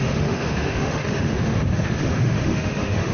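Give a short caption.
A motorcycle riding along, its engine and road noise heard as a steady rush, with wind blowing on the phone's microphone.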